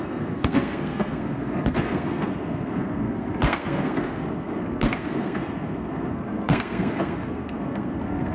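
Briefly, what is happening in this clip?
Indoor stadium fireworks shot under a domed roof.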